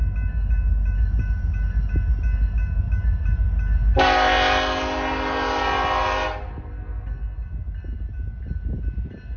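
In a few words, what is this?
train horn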